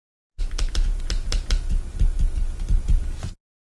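A stylus tapping and scratching on a graphics tablet while handwriting, heard as an irregular run of light clicks and soft thumps. It starts about half a second in and cuts off abruptly about half a second before the end.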